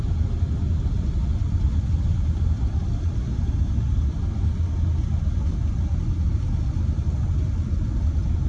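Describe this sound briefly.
Steady low rumble of road and engine noise inside a car cruising at motorway speed, tyres running on a wet road surface.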